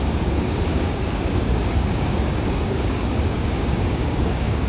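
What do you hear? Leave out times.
Niagara Falls' American Falls thundering at close range: a loud, steady rush of falling water with a deep rumble beneath it.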